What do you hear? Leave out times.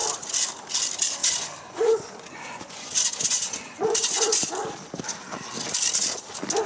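A large dog barking in short calls, often two close together, repeated throughout while it plays. Loud bursts of hiss come and go between the barks.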